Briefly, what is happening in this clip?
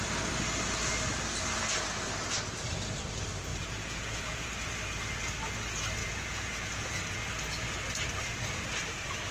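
Cab interior noise of a Fuso dump truck driving over a rough dirt road: a steady engine rumble under constant rattling and clatter from the cab.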